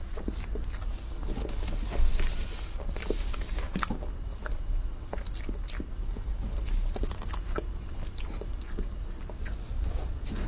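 Close-miked eating of a whipped-cream cake: wet chewing and mouth smacks with many short irregular clicks, and a metal spoon scraping through the cream, over a steady low hum.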